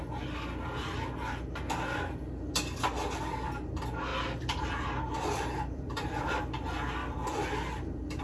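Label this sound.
stirring pot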